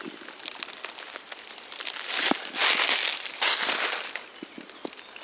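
Dry fallen leaves rustling and crunching as they are disturbed, with a few louder crunches about two and a half to three and a half seconds in and light crackles the rest of the time.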